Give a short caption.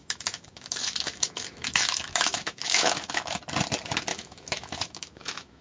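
Foil trading-card pack wrapper being torn open and crinkled by hand.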